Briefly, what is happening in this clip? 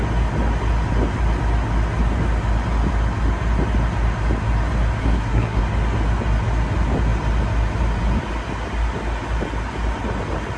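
Wind buffeting the microphone aboard a moving river tour boat, a steady heavy low rumble over the run of the boat's engine.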